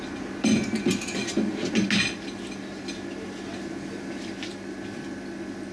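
A short run of clinks and knocks from hard objects, starting about half a second in and lasting under two seconds, over a steady faint hum with a thin high whine.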